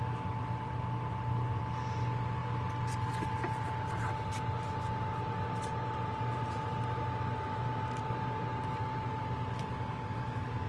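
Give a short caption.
Countertop convection oven preheating: its fan running as a steady whir with a constant whine over a low hum.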